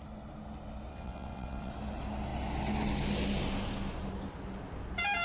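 A motor vehicle passing close, its engine hum and rushing noise swelling to a peak about halfway through and then fading, followed by one short horn toot near the end.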